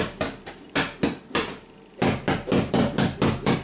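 A short, thin cane whipped from the wrist, each stroke a sharp swish ending in a smack: a few spaced strokes, then a fast run of about eight strokes at some four to five a second.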